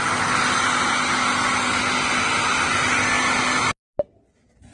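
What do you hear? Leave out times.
Electric hot-air dryer blowing steadily with a low hum, drying a freshly glued and sewn fabric repair.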